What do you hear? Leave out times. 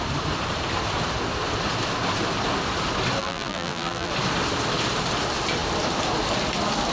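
Steady rain falling: an even hiss with scattered sharper ticks of drops.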